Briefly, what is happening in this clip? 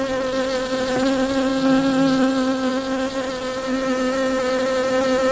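A honeybee buzzing steadily and close up, one even drone with a slight waver in pitch.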